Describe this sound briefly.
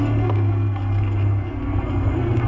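ATV engine running as it drives along a rough dirt trail. Its note shifts several times as the engine speed changes, with a couple of brief dips in level.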